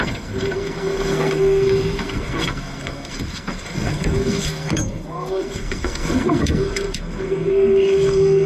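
A small electric motor whirs steadily in three short spells, with sharp knocks and clicks of metal tools in between, the loudest about halfway through.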